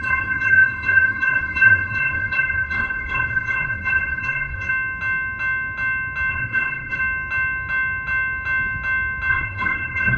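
Railroad grade-crossing warning bell ringing steadily at about two strokes a second, over the low rumble of a double-stack intermodal train rolling past.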